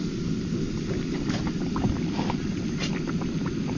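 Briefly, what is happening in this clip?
Doughnuts frying in very hot oil in a cast-iron skillet: irregular crackles and pops over a steady low rush from the propane camp-stove burner.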